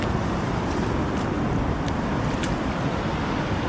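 Steady rumble of wind buffeting the microphone over the wash of surf, with a few faint ticks.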